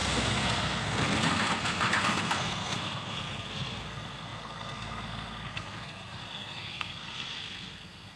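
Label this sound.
truck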